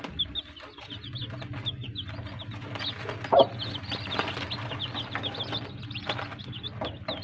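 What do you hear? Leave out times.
A brood of young chicks peeping continuously, with rapid, overlapping high cheeps. Five louder, lower-pitched calls stand out.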